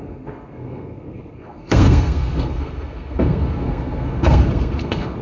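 Aerial firework shells exploding: a loud bang about two seconds in with a long fading rumble, then a second, sharper and louder bang about four and a half seconds in, followed by a few small crackles near the end.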